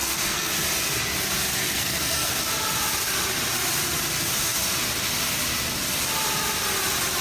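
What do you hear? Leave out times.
Electric arc welding on the steel shell of a large tank: the arc gives a steady hiss that begins abruptly.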